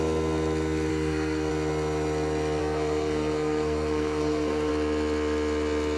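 The built-in electric air compressor of a Grammer MSG75 air suspension seat running with a steady, even hum while the height lever is held up, pumping up the seat's air spring to raise the seat.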